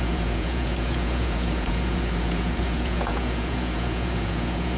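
Computer keyboard typing a short four-digit verification code: a handful of quick key clicks from about one to three seconds in, over a steady low hum.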